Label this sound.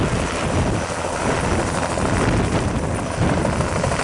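helicopter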